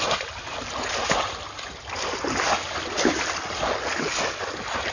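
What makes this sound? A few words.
water splash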